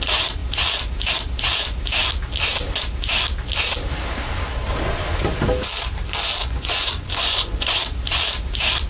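Rhythmic rubbing strokes, about three a second, like a stiff brush or blade drawn back and forth; they stop for under two seconds about three and a half seconds in, then go on.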